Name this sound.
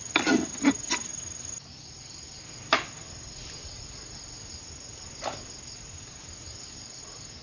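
water splash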